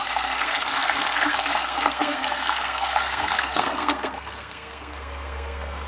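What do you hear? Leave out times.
Toilet in a restroom stall flushing.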